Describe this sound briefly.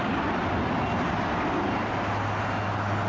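A Boeing 777-300ER's twin GE90 turbofans at takeoff thrust as the airliner lifts off and climbs: loud, steady jet noise with a fan whine that slowly falls in pitch.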